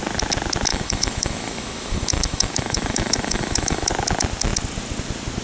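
Sleeping kitten snoring: a fast run of sharp clicks, about seven a second, that stops for under a second and then starts again for about two and a half seconds.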